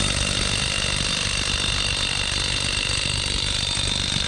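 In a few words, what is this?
impact wrench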